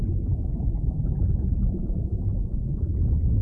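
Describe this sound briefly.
Underwater ambience: a steady, low, dull rumble of moving water that swells and eases slowly.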